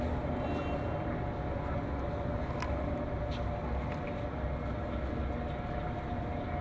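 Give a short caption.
Steady low mechanical hum with a constant mid-pitched tone running through it, and a few faint clicks.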